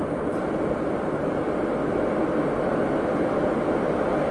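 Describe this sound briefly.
Madrid Metro 8000-series train running through a tunnel, heard from inside the front car: a steady rumble of wheels and motors that grows gradually louder.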